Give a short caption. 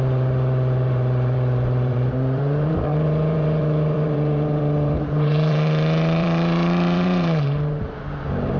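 Straight-piped 3.6-litre V6 of a 2018 Dodge Charger GT, muffler and resonator deleted, holding a steady exhaust note while cruising.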